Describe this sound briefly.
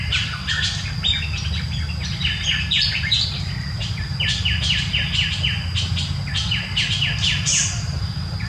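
Bird calls.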